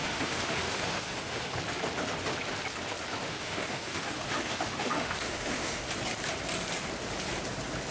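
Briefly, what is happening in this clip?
Golf-ball-sized hail falling with rain, pelting the ground and parked cars: a dense, steady clatter of countless small impacts.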